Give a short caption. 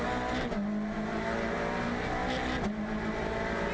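Peugeot 206 Group A rally car's four-cylinder engine driven hard on a rally stage, heard from inside the cabin. Its pitch climbs and drops again and again with gear changes and lifts.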